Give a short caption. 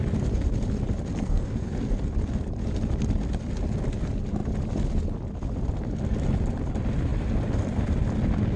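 Wind rumbling on the microphone over the rolling noise of a Santa Cruz Bronson mountain bike on a dirt trail, with small scattered knocks and rattles from the bike.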